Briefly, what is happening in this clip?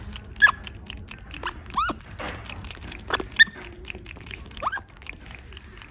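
Capuchin monkeys giving about ten short, high squeaks and chirps that each drop sharply in pitch, scattered through, over soft mouth-smacking clicks from close grooming.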